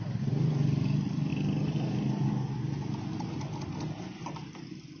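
A motor vehicle's engine running close by, swelling in the first second and fading toward the end, with a few light clicks in the last couple of seconds.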